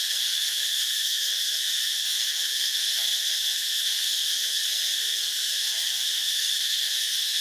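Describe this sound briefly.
Tropical insect chorus, a dense high-pitched drone that holds steady without pause.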